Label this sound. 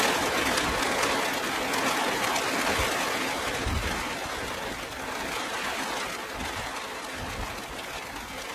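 rain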